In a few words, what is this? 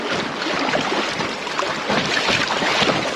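river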